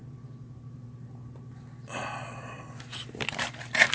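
Low steady background hum, then paper rustling and crinkling from about two seconds in, becoming a run of small irregular crackles near the end as the paper and packing slip are handled.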